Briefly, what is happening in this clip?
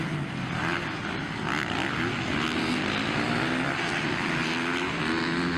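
Motocross dirt-bike engines racing, revving up and dropping back again and again as the riders work the throttle.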